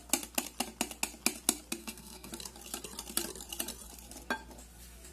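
Wire whisk stirring cake batter in a glass bowl, its metal wires clicking against the glass about five times a second. The clicks thin out after about two seconds and stop near the end.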